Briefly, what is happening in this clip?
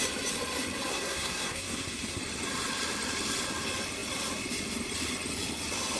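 Bandsaw running steadily as its blade cuts a curve through a softwood board.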